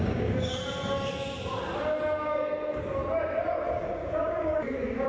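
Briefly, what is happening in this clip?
Basketballs bouncing on a gym's hardwood floor, with players' overlapping chatter echoing in the large hall.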